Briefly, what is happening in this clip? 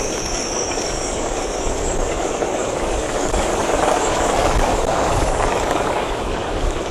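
Storm-force wind roaring across a marina and buffeting the microphone in gusts, with a high, wavering whistle from the wind in the moored sailboats' rigging.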